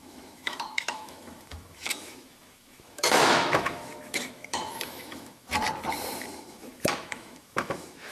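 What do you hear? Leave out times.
Steel tools clinking and scraping against the base of a 50-ton hydraulic bottle jack as it is worked apart.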